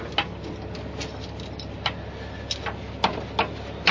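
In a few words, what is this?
chain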